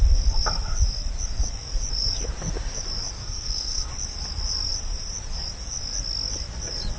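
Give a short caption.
A steady insect chorus, a high, fast pulsing trill that continues unbroken, over an uneven low rumble.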